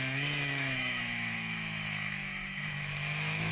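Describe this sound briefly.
Race motorcycle engine at racing speed, its pitch climbing under throttle and dropping sharply several times as the throttle is shut or gears are changed for corners.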